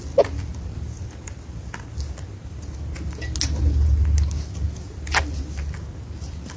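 Southern red-billed hornbill pecking seed off a wooden stump: its bill gives a few scattered sharp clicks and taps against the wood and grain, the loudest about three and a half seconds in.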